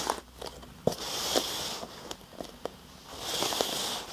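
Upturned cups being slid and shuffled across a carpet by hand: two hissing scrapes about a second long, with light knocks as the cups are set down and lifted.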